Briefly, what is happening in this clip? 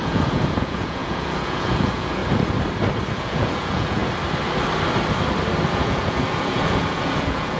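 Daelim Citi 100 motorcycle riding along the road.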